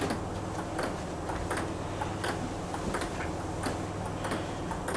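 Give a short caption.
Table tennis rally.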